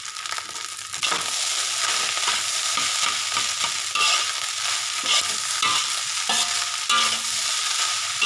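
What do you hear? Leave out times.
A metal spatula stir-frying rice in a metal wok: many irregular scrapes and clinks of the spatula against the wok over a steady frying sizzle.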